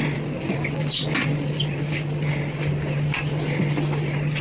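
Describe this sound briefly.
A string mop being pushed across a hard floor by a child in flip-flops: scattered light taps and scuffs, about eight of them at irregular intervals, over a faint low steady hum.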